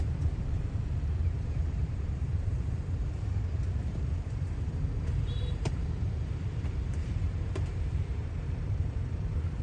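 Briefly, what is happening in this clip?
Steady low rumble of a car's engine and tyres heard from inside the cabin, with a few faint scattered ticks.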